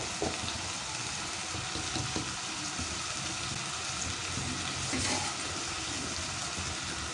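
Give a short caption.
Meat, onion and tomato sizzling as they fry in oil in a pot: a steady hiss.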